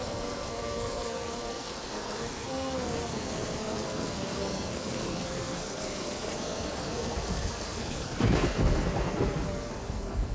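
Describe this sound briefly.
Steady rain with thunder.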